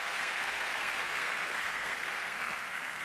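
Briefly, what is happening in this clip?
Audience applauding.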